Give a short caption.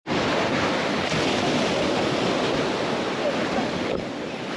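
Small waves breaking and washing up a sandy shore, a steady rushing surf mixed with wind on the microphone.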